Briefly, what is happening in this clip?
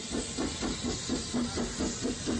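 Bagnall 0-6-0 saddle-tank steam locomotive working hard as it lifts a loaded freight train away, its chimney exhaust beats quickening and growing louder as it draws closer, over a steady steam hiss.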